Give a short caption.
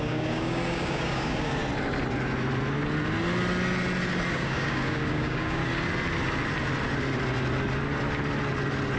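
Snowmobile engine running steadily under way.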